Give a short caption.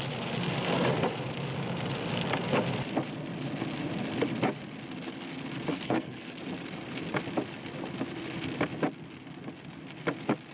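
Heard from inside a car on a wet, icy road: steady road and tyre noise, with many sharp, irregular ticks of small hard pellets striking the windshield and body.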